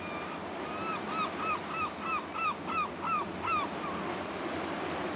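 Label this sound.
animal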